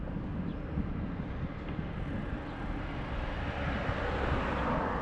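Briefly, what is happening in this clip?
City street traffic.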